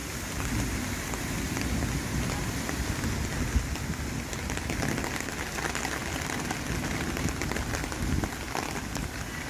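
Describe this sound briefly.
Heavy rain falling steadily in a downpour, a continuous hiss with a low rumble underneath.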